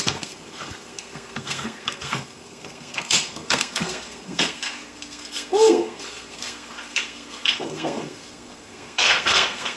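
Clicks and knocks of a large RC boat's plastic canopy hatch being worked loose and lifted off by hand.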